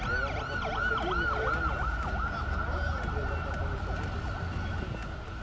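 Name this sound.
siren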